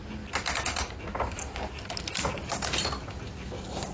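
Scattered light metal clicks and rattles, a few at a time, as a long torque wrench and its socket are handled and set onto a bolt.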